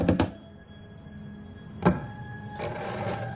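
A quick cluster of sharp taps near the start and a single sharp click about one and a half seconds in, over a faint steady hum, in a film's soundtrack.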